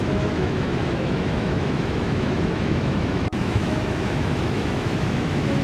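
Steady rush of falling and whitewater water, a waterfall and a creek tumbling over granite boulders; the sound briefly drops out just past halfway.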